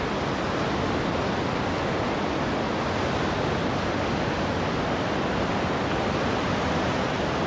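Steady rush of ocean surf and wind, with no distinct events, fading out near the end.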